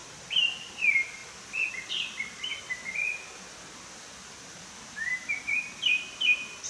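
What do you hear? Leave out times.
A small songbird singing three phrases of short whistled notes, many of them sliding downward, with pauses between phrases, over a steady background hiss.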